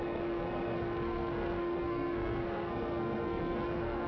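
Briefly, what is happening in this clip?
Electric motor and propeller of an FT Explorer foam RC plane, heard from its onboard camera: a steady whine on one held pitch under a rush of wind noise, throttle constant in level flight.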